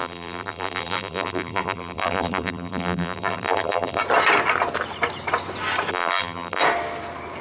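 Metal clattering and knocking as steel parts of a cable drum trailer's drum-lifting arm are handled with gloved hands. Irregular clicks build to a run of sharp clanks about halfway through, with two more loud clanks a second or so later.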